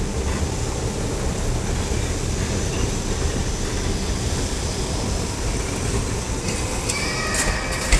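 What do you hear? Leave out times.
Hyundai S Series escalator running: a steady low rumble and hum from the moving steps and drive.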